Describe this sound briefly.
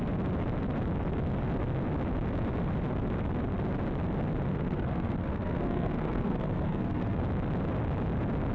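Loud, steady, distorted rush of wind and motor noise picked up by the onboard microphone of a radio-controlled plane in flight.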